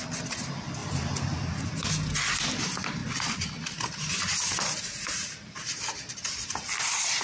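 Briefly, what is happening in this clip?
Pages of a sewn, leather-bound book being turned by hand: faint rustling swishes and soft flaps of stiff parchment paper, one after another.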